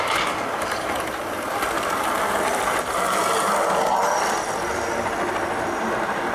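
Model train running on its track and passing close by, a steady mechanical whirr and rattle with a few sharp clicks near the start, growing loudest about three and a half seconds in as it goes past.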